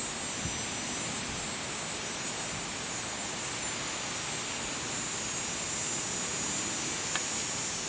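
Steady high-pitched buzz of cicadas singing, with a faint low rush beneath it.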